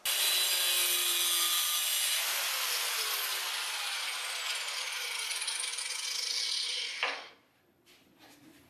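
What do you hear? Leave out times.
Bauer angle grinder with a cut-off disc cutting through a steel nut clamped in a bench vise: a loud, high grinding that comes in several runs with short pauses between.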